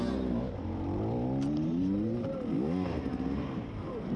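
Beta enduro motorcycle engine revving: a quick blip, one longer, slowly rising rev, then several short blips. A single sharp click sounds about one and a half seconds in.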